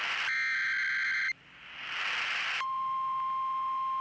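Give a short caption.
NOAA Weather Radio Emergency Alert System alert: three short bursts of warbling two-tone SAME data header with hiss between them.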